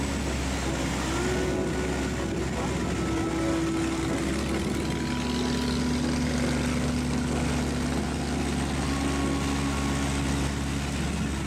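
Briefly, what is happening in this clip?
Motorboat engine running steadily under way, over the rush of water and wind.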